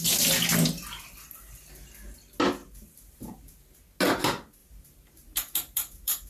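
Water poured off from a small saucepan of raw chicken pieces, a rush lasting about a second, followed by a couple of knocks and a quick run of clicks near the end.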